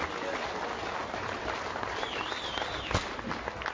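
A roomful of people applauding steadily. A brief wavering high tone sounds just past two seconds in, and a single sharp click comes about three seconds in.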